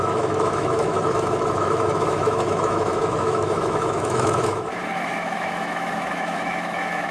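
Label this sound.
drill press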